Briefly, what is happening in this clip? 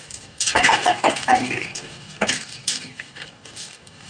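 Rooster flapping its wings as it flies up onto a metal gate.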